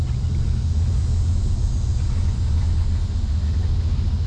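Pickup truck's drivetrain running at low speed, heard inside the cab as a steady low drone with a grinding noise, which the driver suspects is low transmission fluid or low oil in the rear differential.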